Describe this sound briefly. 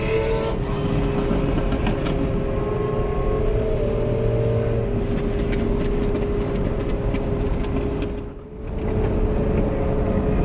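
Ferrari 458 Spider's naturally aspirated V8 running at highway speed under heavy wind and road noise, its pitch slowly climbing and easing back with the throttle.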